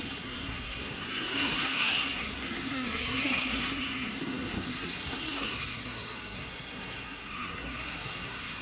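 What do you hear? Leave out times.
Several 1/10-scale Tamiya TT-02 electric touring cars racing, their motor and gear whine rising and falling again and again as they speed up and brake.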